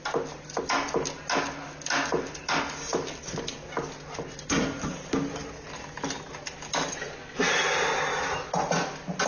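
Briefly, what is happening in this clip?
Hand pliers clicking and knocking irregularly as they grip and work a CPVC pipe and fitting.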